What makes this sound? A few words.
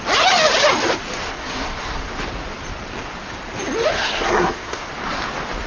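zipper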